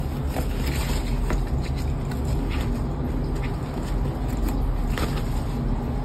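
Fabric pouch flaps of a camouflage magazine bandoleer being handled: soft rustling with a few faint taps, over a steady low hum.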